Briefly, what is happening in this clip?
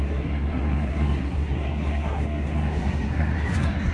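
A low engine hum whose pitch shifts up and down in steps.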